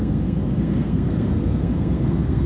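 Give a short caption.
Steady, deep cabin roar inside an Airbus A321 airliner on descent.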